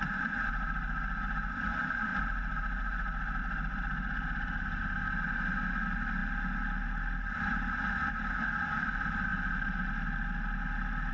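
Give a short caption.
Cruiser motorcycle riding steadily at speed on the open road: a continuous mix of engine, tyre and wind noise, heard from close beside the front wheel.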